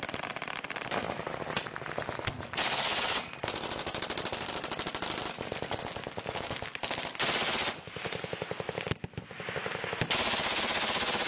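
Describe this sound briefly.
Several machine guns firing full-auto at once, long overlapping bursts that run almost without a break, easing off briefly a few times before picking up again.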